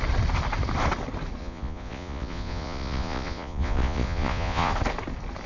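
Wind buffeting a helmet-mounted GoPro microphone as an enduro mountain bike rolls fast down a wet dirt forest trail, with tyre noise on the dirt and scattered knocks and rattles from the bike.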